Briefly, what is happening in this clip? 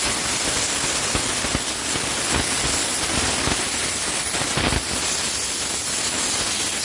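Optima Steamer steam cleaner wand jetting pressurised steam, a steady hiss.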